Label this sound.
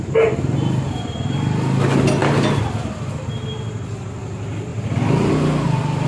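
scooter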